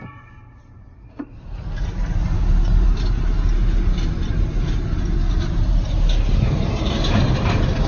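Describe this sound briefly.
Steady road and engine rumble of a car driving, heard from inside the cabin.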